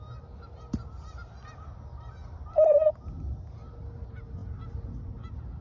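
Birds calling: one loud, short, harsh call about three seconds in, over faint repeated high chirping.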